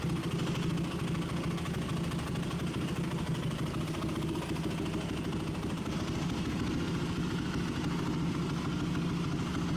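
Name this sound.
dirt bike engine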